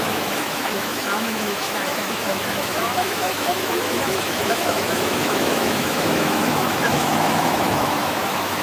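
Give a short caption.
Steady outdoor background noise, an even rushing hiss, with faint distant voices now and then.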